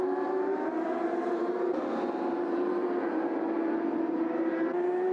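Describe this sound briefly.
Racing superbike engines at high revs, their pitch climbing again and again as the bikes accelerate up through the gears, more than one bike heard at once.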